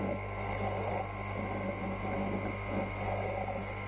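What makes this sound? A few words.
lawn mower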